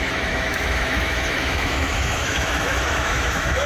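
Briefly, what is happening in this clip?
Steady low engine rumble mixed with wind noise on the microphone, unbroken throughout.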